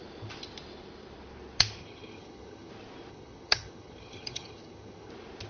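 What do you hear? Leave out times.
Scattered sharp metallic clicks of a steel pick tool against the small brass parts of a Bowley door lock cylinder being taken apart. The clicks come irregularly.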